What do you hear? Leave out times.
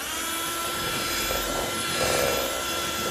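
Cordless drill boring an oversized hole through a plastic body panel.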